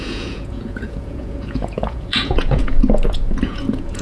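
A person drinking from a bottle: quiet swallowing and wet mouth and lip-smacking sounds, with a sharp click a little over two seconds in.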